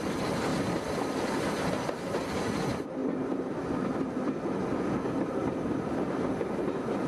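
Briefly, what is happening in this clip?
Steam train hauled by Bulleid West Country Pacific 34046 Braunton running along the line, heard from an open carriage window.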